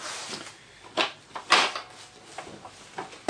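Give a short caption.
Short plastic knocks and clatter from an upright vacuum cleaner's plastic floor head being handled during reassembly: about four sharp knocks.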